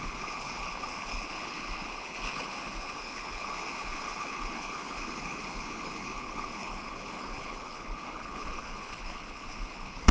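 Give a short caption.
Sea surf washing over shoreline rocks, with wind gusting on the microphone and a steady high whine underneath.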